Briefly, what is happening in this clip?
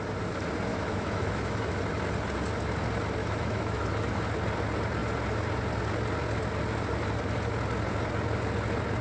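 Motorised paddy threshing machine running steadily as rice sheaves are fed through it: a constant low engine drone with the whir of the threshing drum.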